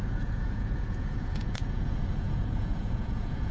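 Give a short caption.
A car's steady low rumble, as of an engine idling.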